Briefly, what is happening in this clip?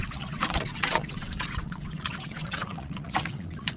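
Water lapping and trickling against the hull of a small outrigger boat.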